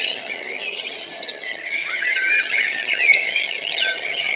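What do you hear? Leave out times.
Many small birds chirping and singing at once, a dense, constant tangle of short high calls and trills with no single bird standing out.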